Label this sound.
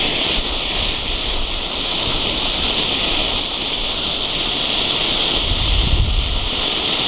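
flare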